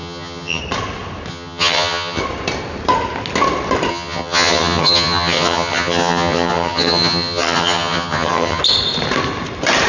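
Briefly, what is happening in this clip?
Badminton rally.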